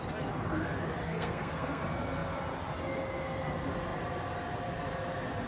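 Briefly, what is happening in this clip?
Electric train running on rails, heard from inside the car: a steady rumble.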